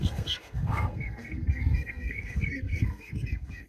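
Young mulard duck giving a rapid run of short, high calls, several a second, starting about a second in.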